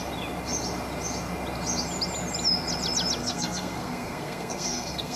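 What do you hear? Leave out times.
Outdoor birdsong: several small birds singing and chirping throughout, a busy mix of short high notes and rapid trills.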